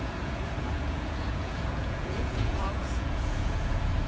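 Steady low engine and road rumble inside a London double-decker bus as it drives along, growing a little louder toward the end.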